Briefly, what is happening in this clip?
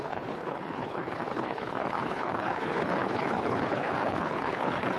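Heavy rain pouring onto floodwater, a dense, steady hiss.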